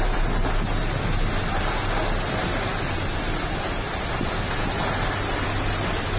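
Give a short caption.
Tall waterfall plunging onto rocks close by: a steady, even rush of falling water.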